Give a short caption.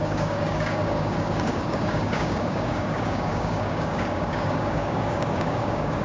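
Volvo B9TL double-decker bus under way, heard from inside the passenger saloon.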